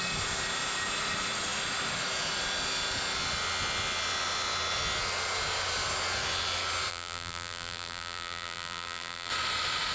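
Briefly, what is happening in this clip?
Corded circular saw running steadily as its blade cuts through a pressure-treated 2x12 board.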